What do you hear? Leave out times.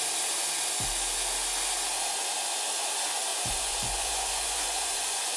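JRL Forte Pro hair dryer blowing straight down onto the platform of a kitchen scale.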